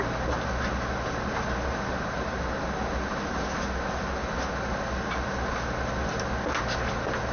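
Steady low hum and hiss of workshop room tone, with a few light knocks and clicks, one just after the start and a couple about six and a half seconds in.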